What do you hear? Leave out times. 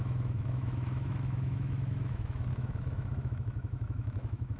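ATV (quad bike) engines running steadily as the quads ride a dirt trail, picked up close by an action camera on the moving rider, with a deep steady hum.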